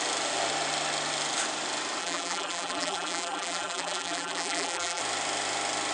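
Jenn Wei JMY-series CNC turning-milling center running: a steady machine hum over an even hiss.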